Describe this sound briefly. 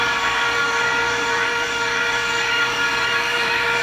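Sky-Watcher 10-inch GOTO Dobsonian's drive motors slewing the telescope: a steady, high whine made of several tones.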